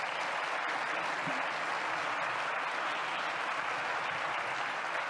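Audience applauding, a dense, steady clapping at an even level.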